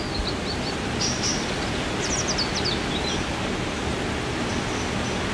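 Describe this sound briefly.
Outdoor ambience.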